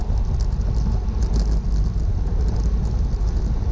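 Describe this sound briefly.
Wind buffeting the microphone of a GoPro on a bicycle being ridden in a criterium race: a steady, loud, low roar.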